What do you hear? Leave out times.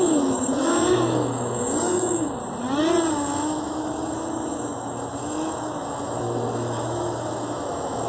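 QAV250 quadcopter's Emax MT2204 brushless motors with 5040 bullnose propellers buzzing in flight, the pitch swinging up and down as the throttle is worked.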